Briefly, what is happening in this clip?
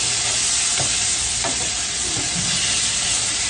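Onion, spice and chopped tomato masala sizzling in oil in a nonstick frying pan as a wooden spatula stirs it, a steady frying hiss with several sharp taps of the spatula against the pan.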